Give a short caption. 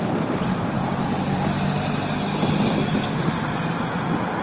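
Grade-crossing warning bell ringing rapidly while a pickup truck's engine drives over the crossing.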